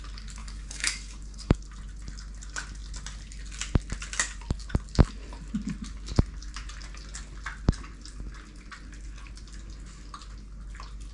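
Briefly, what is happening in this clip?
Two Shiba Inus chewing and tearing at a raw salmon: wet smacking and licking with many scattered sharp clicks and crunches. A steady low hum sits underneath.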